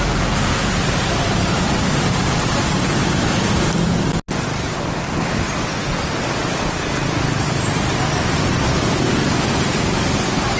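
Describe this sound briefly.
Komatsu long-arm hydraulic excavator's diesel engine running as it digs, its low note shifting with the work, under a loud steady hiss.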